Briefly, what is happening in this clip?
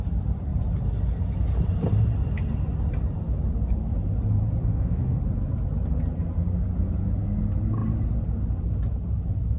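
Low, steady hum of a car idling, heard from inside the cabin, with a few faint clicks.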